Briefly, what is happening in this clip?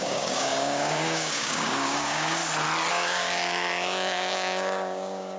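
Gravel rally cars passing at speed, a Subaru Impreza and a Mitsubishi Lancer Evolution among them: the engines rev hard through the gears, with the pitch climbing several times, under a continuous spray of gravel.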